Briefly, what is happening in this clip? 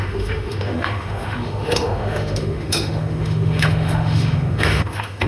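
Slime being handled and mixed close up: faint wet squishing with scattered small clicks and pops.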